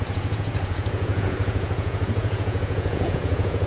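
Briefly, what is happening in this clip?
A small engine running steadily, heard faintly as a fast, even putter that holds the same pace throughout.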